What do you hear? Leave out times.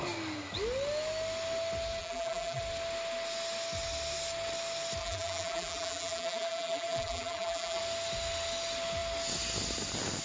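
Electric balloon inflator's motor switched on by pressing down its nozzle: two short starts that wind down again.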